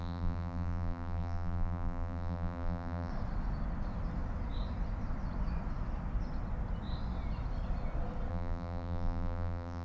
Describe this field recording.
19:48 Berlin Buch, Lietzengraben - wetland ambience